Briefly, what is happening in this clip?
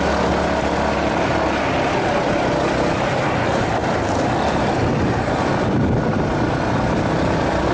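Yamaha Serow 250's air-cooled single-cylinder four-stroke engine running as the trail bike rides along a dirt forest road, its pitch rising and falling with the throttle, under steady wind rush on the helmet-mounted microphone.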